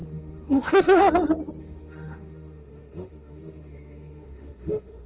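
Kawasaki Ninja sport motorcycle engine running steadily at low speed, its pitch dipping briefly a couple of times as the throttle eases. About half a second in, a loud voice cuts in briefly over it.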